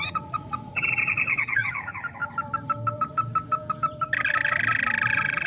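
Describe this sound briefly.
Crake calls played as a bird lure.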